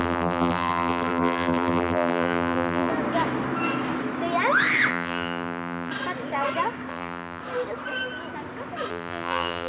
borrar - Niños en el parque
Niños de origen marroquí juegan al atardecer en los columpios del parque infantil junto a la carretera. WLD
St Bartomeu del Grau, Spain, 17 July, 21:45